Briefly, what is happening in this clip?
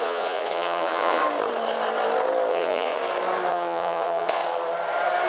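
Several GT race cars approaching and passing at racing speed, their engine notes overlapping and slowly rising in pitch as they accelerate.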